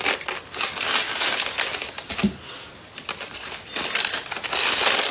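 Sheet of paper under a cake crinkling and rustling as hands press shredded coconut onto the frosting, with scattered crackles that grow denser and louder near the end.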